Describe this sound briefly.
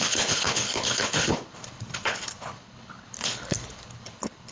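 A deck of tarot cards being worked through by hand, as a card is being drawn.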